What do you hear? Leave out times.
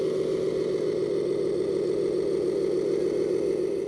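Engine sound of a 1/14-scale RC Mercedes-Benz Arocs 8x8 truck, a steady pulsing diesel-like running sound.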